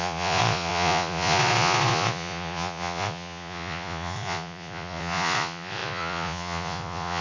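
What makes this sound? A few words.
monster truck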